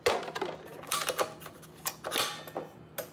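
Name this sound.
waffle maker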